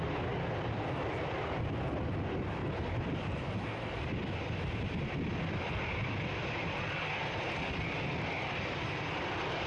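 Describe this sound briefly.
Airliner engines as an airplane passes close by: a loud, steady rush of engine noise.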